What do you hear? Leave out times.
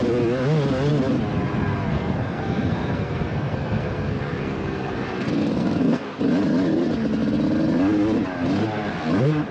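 Suzuki RM250 two-stroke motocross bike's engine revving up and down as it is ridden round a track, its pitch rising and falling with the throttle.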